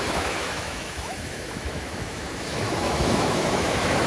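Sea surf washing onto a beach, with wind buffeting the microphone; the wash eases about a second in and swells again about three seconds in.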